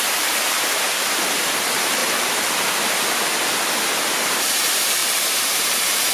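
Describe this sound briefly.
Water pouring steadily down a waterfall's stepped rock cascades into a pool, an even, unbroken rush.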